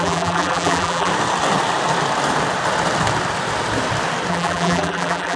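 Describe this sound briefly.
Marx 333 toy electric steam locomotive running on track while pulling a string of freight cars.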